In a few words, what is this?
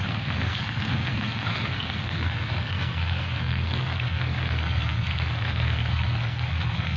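rain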